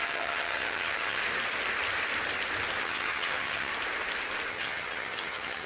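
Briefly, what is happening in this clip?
A group of people applauding, many hands clapping together.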